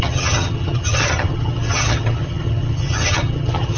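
Starlink cable being pulled through the metal tube of an old satellite-dish mounting arm, rubbing against it in a series of short swishes, roughly two a second and irregular.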